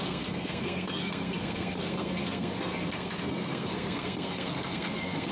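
Kiddie pony-cart ride running: a steady mechanical rumble with a constant hum, overlaid by frequent clicks and rattles from the wooden carts and their wheels.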